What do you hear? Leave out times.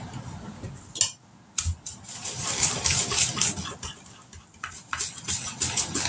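Wooden spoon stirring cornbread batter in a plastic mixing bowl.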